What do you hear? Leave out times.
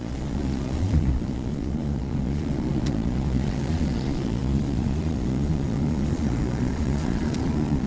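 Car driving on a wet highway, heard from inside the cabin: steady low tyre and engine rumble with the hiss of wet road. There are a few light bumps.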